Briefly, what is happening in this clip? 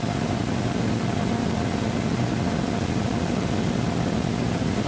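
Full-scale 3D-printed rotating detonation rocket engine combustor firing steadily: a loud, even rushing roar with a steady mid-pitched tone running through it.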